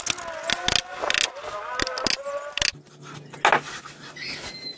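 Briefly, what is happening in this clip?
Hammer knocking nails into a plywood ring frame.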